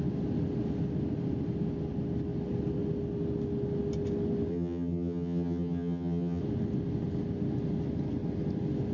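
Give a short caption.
Airbus A320 cabin noise in flight: a steady rush of engine and airflow heard from a window seat over the wing, with one steady hum-like tone running through it.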